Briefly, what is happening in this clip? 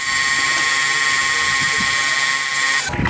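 Bandsaw running with a steady high whine as it cuts a strip of foam insulation board lengthwise, with scattered soft knocks from the board being handled.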